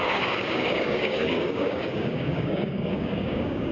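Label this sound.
jet aircraft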